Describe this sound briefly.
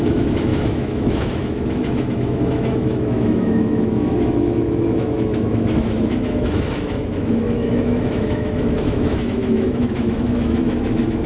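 Scania OmniCity city bus heard from inside the passenger cabin while driving: a steady engine and driveline hum whose pitch drifts up and down with speed, over frequent rattles and clatters of the body and fittings.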